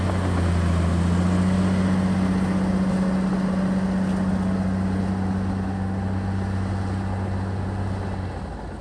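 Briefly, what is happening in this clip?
Heavy earthmoving machine's diesel engine running hard and steadily.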